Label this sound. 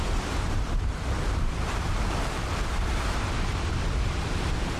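ocean waves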